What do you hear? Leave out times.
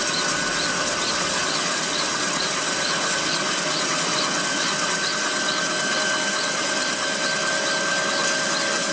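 Intermeshing-rotor helicopter running up on the ground.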